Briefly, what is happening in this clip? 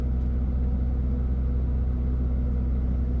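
Steady, loud drone of a ship's engine machinery running continuously, a deep hum with a few steady higher tones over it.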